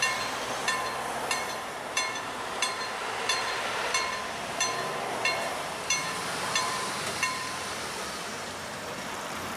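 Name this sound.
crossing bell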